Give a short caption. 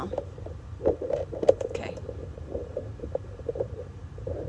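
Handling noise from a phone camera being moved and repositioned.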